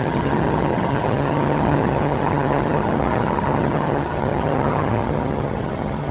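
Light-rail train pulling out of an elevated station, a loud rumbling run with a faint steady whine, easing off after about four seconds as it leaves.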